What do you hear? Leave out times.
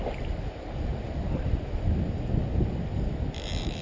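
Wind buffeting the microphone over a flowing river, a steady low rumble.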